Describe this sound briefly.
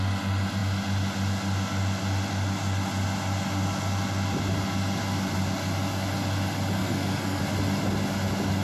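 Deutz-Fahr tractor engine running under load as it drives a Krone EasyCut front and side disc mower combination through standing grass.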